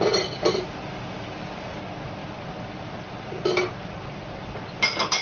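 A metal utensil clinks against a saucepan: twice near the start, once in the middle, and in a quick cluster of three or four near the end, as chopped onion is stirred into the boiling stock. A steady hiss runs underneath.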